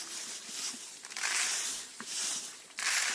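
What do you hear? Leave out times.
Dried corn kernels being scooped up by hand and swept across a plastic tarp, rustling and pattering in about six short bursts.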